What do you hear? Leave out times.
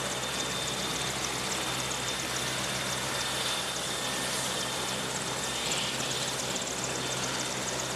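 Merlin (AW101) helicopter running steadily: a constant rotor and turbine roar with a thin high whine over it, holding at the same level throughout.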